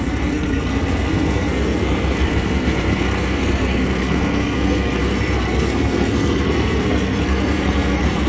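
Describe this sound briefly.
Quad-bike (ATV) engines running steadily at riding speed: a continuous, even drone with no pauses.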